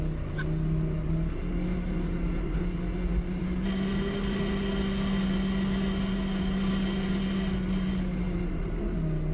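Doosan 4.5-tonne forklift engine running while the truck drives, heard from the driver's seat. Its note rises a little about one and a half seconds in, holds, and settles back about a second before the end. A higher, thin whine rides over it through the middle seconds.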